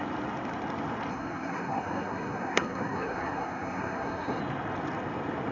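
Steady outdoor background hiss and rumble, with one sharp click about two and a half seconds in.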